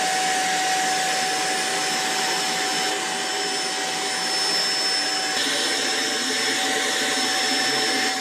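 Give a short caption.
Deerma handheld vacuum cleaner running steadily, a high motor whine over a rush of air, as its nozzle sucks dust from drilled holes in the wall.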